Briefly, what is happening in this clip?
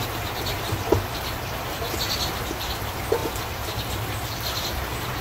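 Seed mixture tipped from a stainless steel mixing bowl into a seed-log mould tube: faint light pattering.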